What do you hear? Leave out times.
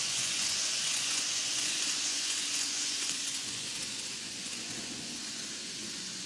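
N-gauge model trains running on track: a steady, rain-like hiss and rattle of small wheels on the rails.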